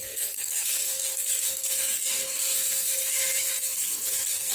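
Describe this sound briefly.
Stick-welding arc from an iNGCO MMA inverter welder running an E6011 electrode at about 100 amps.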